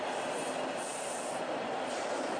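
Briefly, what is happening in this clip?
Two Toronto T-1 subway trains passing each other on open-air track, running loud and steady throughout. Repeated hissing bursts sit high above the roar, with a few brief high-pitched tones.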